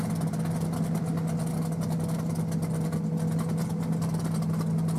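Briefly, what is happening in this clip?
Rock bouncer buggy's engine idling steadily, one even, unchanging drone with no revving.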